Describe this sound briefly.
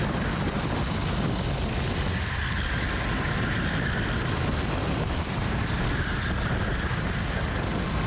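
Go-kart engine running at racing speed, heard through an onboard microphone, under loud, steady wind and road noise.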